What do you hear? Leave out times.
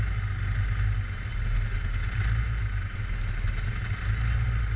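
Go-kart engine running at racing pace, heard on board the kart, fairly steady throughout the lap with no large revving swings.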